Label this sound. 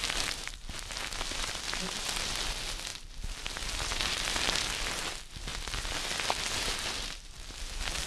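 ASMR microphone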